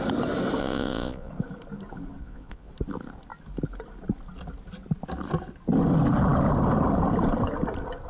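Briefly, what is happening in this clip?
Underwater recording of a scuba diver breathing through a regulator.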